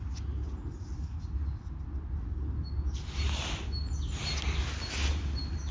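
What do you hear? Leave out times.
A small bird chirping in runs of short, high repeated notes, over a steady low rumble of outdoor noise.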